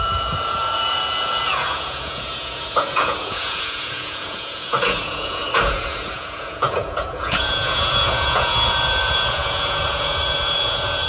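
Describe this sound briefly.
Hartford vertical machining centre running under power, giving off a steady machine whine.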